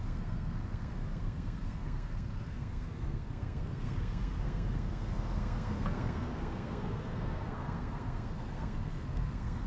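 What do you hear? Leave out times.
Road traffic: cars passing on a multi-lane road over a steady low rumble.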